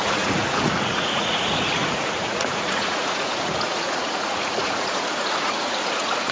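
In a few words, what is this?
stream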